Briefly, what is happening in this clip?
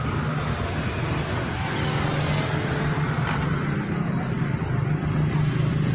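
Steady road traffic noise: a low, even engine hum with a hiss over it, as from vehicles on a rain-wet street.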